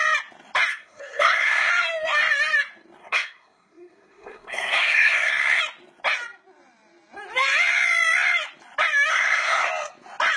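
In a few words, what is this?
dog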